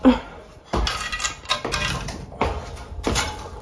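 Irregular knocks and metallic clinks, a few each second, from a steel-framed staircase with wooden treads as someone climbs it.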